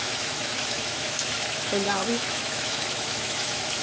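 Pork chops frying in hot oil in a skillet, a steady sizzle, with one sharp click about one and a half seconds in.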